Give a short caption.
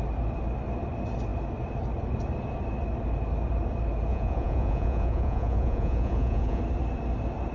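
Wind and road noise inside the cab of a 2021 Ram 1500 TRX at speed, with a steady high-pitched whistle over it. This is the common Ram cab wind whistle, which keeps going with the A-pillar, windshield and mirror seams taped over.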